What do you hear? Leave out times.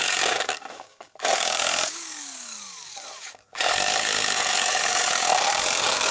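Cordless power driver running a screwdriver bit against the deep-set screws of a plastic takoyaki-maker housing, in three long bursts.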